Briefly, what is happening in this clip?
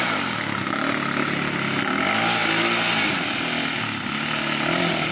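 Honda TRX400EX quad's single-cylinder four-stroke engine revving up and down over and over as it is ridden hard.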